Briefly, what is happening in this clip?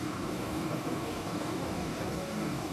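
Steady low mechanical hum with a few faint steady tones in it.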